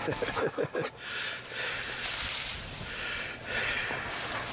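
A quick run of short squeaky vocal sounds for about the first second, then a dog breathing and snuffling close up, breathy and uneven.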